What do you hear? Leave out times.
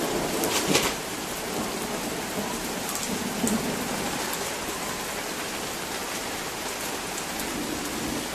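Steady rain from a sudden thunderstorm.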